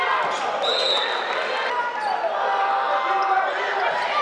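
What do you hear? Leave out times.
A basketball game in play in a gymnasium: a ball dribbling and bouncing on the hardwood court, under a steady din of unintelligible voices echoing in the hall.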